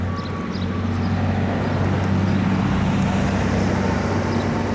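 A large vehicle's engine running close by, its rumble swelling to its loudest mid-way and easing off again. A reversing alarm gives one last beep at the very start.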